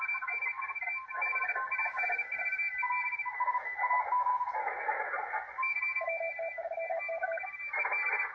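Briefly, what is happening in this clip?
Malachite DSP SDR receiver playing a 40-metre CW pileup: many overlapping Morse code tones at different pitches keyed on and off at once over band hiss. The signals are too crowded for the receiver's CW decoder to read.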